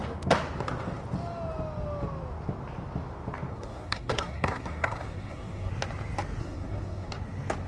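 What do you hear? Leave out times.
Skateboard wheels rolling on concrete, broken by several sharp clacks of the board's tail popping and landing.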